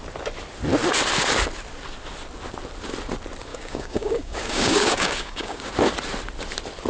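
A fabric gear bag rustling as it is handled and pulled open on a sled, in irregular bursts, with snow crunching under boots. A short sharp click comes about six seconds in.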